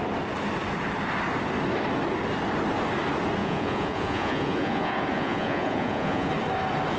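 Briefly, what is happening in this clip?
Jet engines of a Boeing 747-8F freighter, four GEnx turbofans, at takeoff climb power: a loud, steady roar as the aircraft climbs out.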